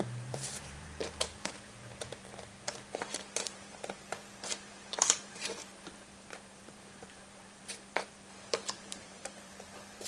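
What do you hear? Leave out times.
Cardboard jigsaw puzzle pieces picked up, slid and pressed into place on a wooden table: a scattered series of sharp clicks, taps and rustles.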